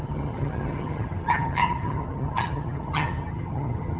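A dog barking four times in quick succession, starting about one and a half seconds in, over a steady low rumble.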